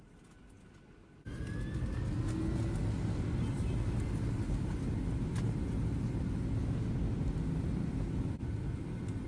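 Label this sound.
jet airliner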